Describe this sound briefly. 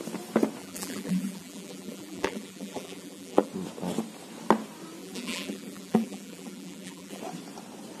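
Small cardboard watch boxes being handled, opened and set down on a tiled floor.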